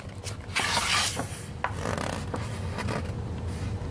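Paper pages of a hardcover picture book being handled and turned: a scraping rub about a second in, then a sharp click, over a low steady hum.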